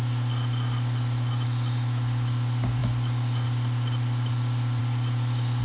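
A steady low hum, with a faint click or two about two and a half seconds in.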